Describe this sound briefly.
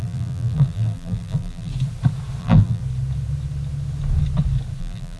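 Vehicle engine running as it rolls slowly over a dirt road, with knocks and rattles from the bumps.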